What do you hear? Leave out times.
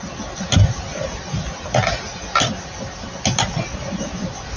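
Computer mouse clicking.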